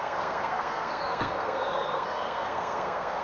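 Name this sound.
bird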